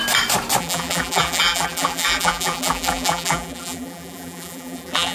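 Chef's knife mincing shallots on a wooden cutting board: a fast, even run of chops, about five a second, that stops a little over halfway through. A single sharp knock on the board comes near the end.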